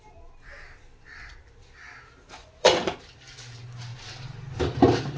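Wooden spatula stirring gram flour roasting in ghee in a nonstick frying pan: soft scraping, with two sharp scrapes or knocks against the pan, about two and a half seconds in and again about two seconds later.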